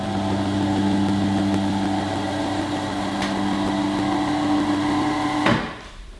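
Two-post car lift's electric hydraulic pump motor running with a steady hum as it raises a car, cutting off about five and a half seconds in.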